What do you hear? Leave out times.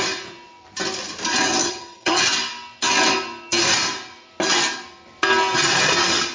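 A stiff broom sweeping dry lime-and-sand mortar mix across stone flagstones, each stroke a scrape of grit over stone.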